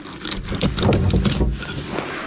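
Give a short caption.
Scattered knocks, clicks and clatter of hands, pliers and tackle on a plastic fishing kayak while a small sea trout is being unhooked.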